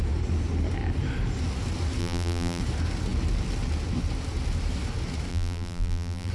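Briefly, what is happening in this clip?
Steady low rumble of road and tyre noise inside a car's cabin, driving on a wet road in the rain.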